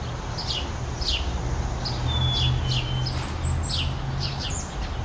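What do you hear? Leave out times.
Small birds chirping: quick high chirps throughout.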